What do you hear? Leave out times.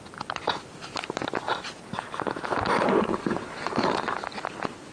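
Footsteps crunching through dry leaf litter on the forest floor, with sharp irregular crackles and rustling of the camera being handled.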